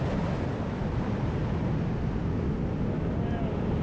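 Breaking surf washing in over the shallows at the water's edge: a steady rushing wash of whitewater.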